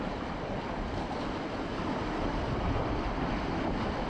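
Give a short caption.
Heavy wind buffeting the microphone over water rushing and splashing along the hull of a small racing sailboat driving through choppy water in gusty wind.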